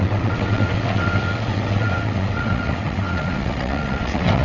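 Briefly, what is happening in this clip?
Diesel engines of a bulldozer and dump trucks running with a steady low rumble.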